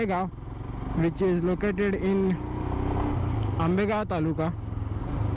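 Royal Enfield Himalayan single-cylinder engine running steadily while riding in traffic, with a person's voice talking in short stretches over it.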